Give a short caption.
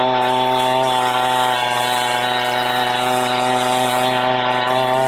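Husqvarna 390XP two-stroke chainsaw with a 28-inch bar and ripping chain at full throttle, rip-cutting lengthwise through a Douglas fir log in a Granberg Mini Mill.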